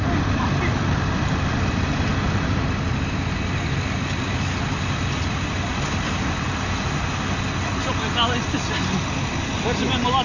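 Combine harvester engine running as a steady low rumble. Faint voices call out near the end.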